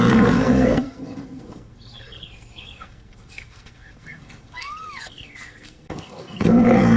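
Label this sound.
animal roar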